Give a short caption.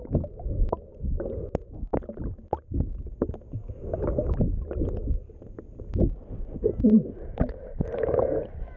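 Muffled underwater sound of a snorkeler swimming: a dull low rumbling and water movement, with frequent small clicks and knocks.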